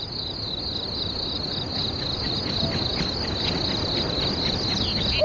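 Insect chorus in a summer field: a steady, high-pitched trill, with a few short chirps toward the end.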